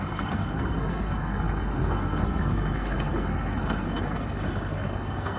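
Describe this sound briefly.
Miniature diesel park train running along its track, its low rumble growing steadily louder as it approaches and draws up close.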